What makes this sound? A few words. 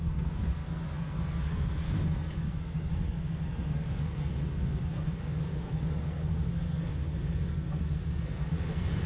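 vehicle engine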